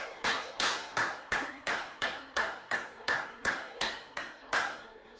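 One person clapping steadily, about three claps a second, for about five seconds, applauding a goalkeeper's save.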